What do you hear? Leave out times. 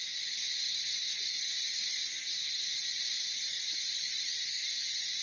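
A steady insect chorus: one continuous high buzz that holds without a break.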